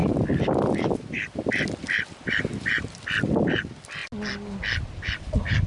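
Domestic ducks quacking in a steady series of short calls, about two or three a second, with a brief break about halfway. Leaves and grass rustle underneath as the ducks are handled.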